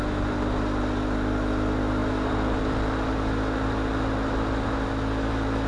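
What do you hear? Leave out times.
A 1999 Arctic Cat 300 4x4 ATV's single-cylinder four-stroke engine running under way on a test ride.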